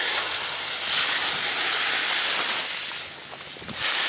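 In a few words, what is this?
sizzling oil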